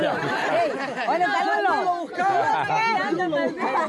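Several people talking at once: lively overlapping chatter.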